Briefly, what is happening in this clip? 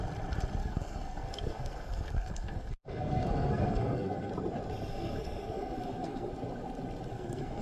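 Underwater sound of a scuba dive heard through the camera housing: a steady rushing water noise.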